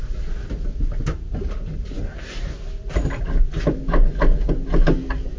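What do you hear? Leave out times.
Water let into a railway passenger car's toilet to test it for leaks: two spells of rushing water with a low buzz.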